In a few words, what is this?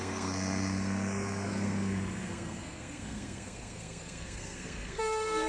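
diesel locomotive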